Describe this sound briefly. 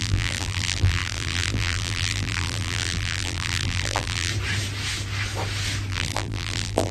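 Hands rubbing briskly over a hooded sweatshirt on a person's back in a back massage.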